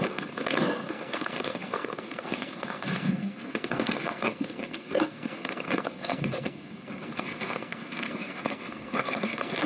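Rustling, scraping and light clicks of a headphone cable and a pair of headphones being pulled out of a cardboard box, in an irregular patter, with one sharper click about five seconds in and busier handling near the end.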